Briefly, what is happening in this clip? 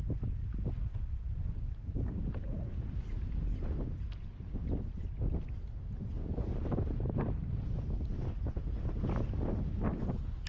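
Strong gusting wind buffeting the microphone on open water: a loud, constant low rumble with frequent short slaps over it.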